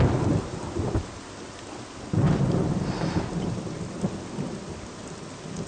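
Thunder rumbling twice over steady rain: a sudden crack-and-rumble just after the start that dies away within a second or so, then a longer rumble starting about two seconds in.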